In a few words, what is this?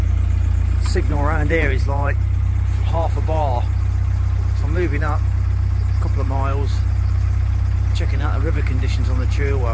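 freight train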